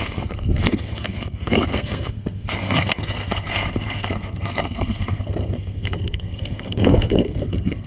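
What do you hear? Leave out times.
Handling noise from a GoPro camera being moved about by hand: rustling and scraping against its housing and the wearer's clothing, with a few sharp knocks, over a low steady hum.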